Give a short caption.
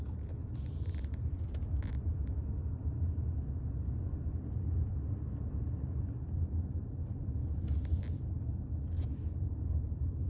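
Car interior noise while driving slowly: a steady low rumble of engine and tyres heard from inside the cabin, with a few short clicks and hisses.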